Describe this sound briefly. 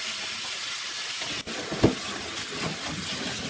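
Kitchen tap running onto leafy greens in a metal colander in a stainless-steel sink: a steady rush of water.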